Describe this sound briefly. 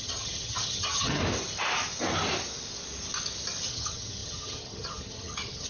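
Abalone sizzling on a hot teppanyaki griddle.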